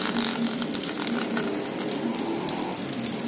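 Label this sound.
rooster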